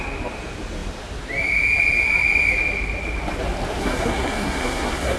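A long, steady, high-pitched whistle-like tone about one and a half seconds in. It is followed by a broad rush of splashing as a field of swimmers pushes off the wall at a backstroke start.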